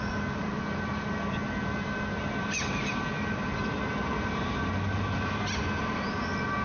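Steady city background hum, most likely distant traffic, with a few constant tones running through it. Two short sharp sounds stand out about three seconds apart, and a faint high chirp comes near the end.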